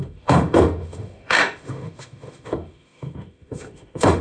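Rifle stock parts being pushed and worked into place, giving a series of sharp, irregular knocks and clacks, about five in all, the loudest right at the start and again about four seconds in.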